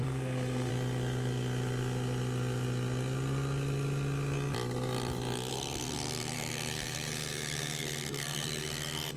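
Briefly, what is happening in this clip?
A homemade boat's 250cc two-stroke engine running through its refitted exhaust muffler.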